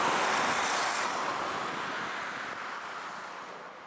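Road traffic of cars and motorbikes passing, a steady rush of noise that fades out gradually from about a second in.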